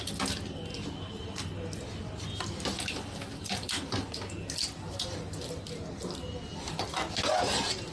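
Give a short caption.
A metal spoon clinking and scraping against aluminium cooking pots as thick beef curry is scooped out and laid onto rice: scattered clinks with a few longer scrapes.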